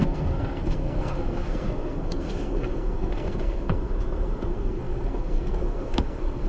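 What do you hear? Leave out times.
A steady low rumble, with a few sharp clicks and knocks as the lid of a wooden storage box between a vehicle's front seats is lifted and things inside are rummaged through.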